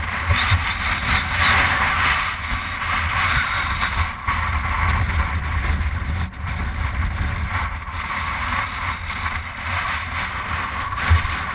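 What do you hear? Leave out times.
Wind buffeting the camera's microphone during a mountain-bike ride over a rocky path, a steady rumbling rush.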